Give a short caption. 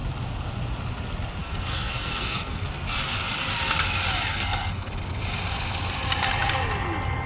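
Arrma Limitless V2 RC car with a Castle 1721 brushless motor driven back at low speed.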